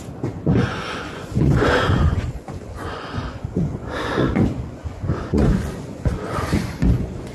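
A person breathing heavily and audibly through the nose, with irregular sharp knocks and thumps from footsteps and handling on the timber bell frame. No bell is ringing.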